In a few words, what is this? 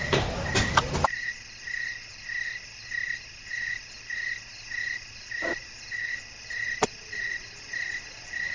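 cricket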